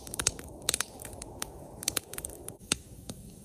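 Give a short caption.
Wood fire crackling.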